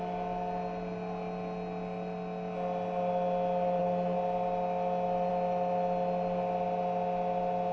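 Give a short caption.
Xtool KNC91 key cutting machine running, its spindle giving a steady whine as it cuts a Suzuki car key.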